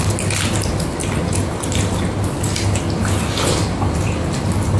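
Wet mouth sounds of eating by hand: chewing and lip smacks on fried tilapia and a juicy watermelon bite, with scattered soft clicks over a low, steady hum.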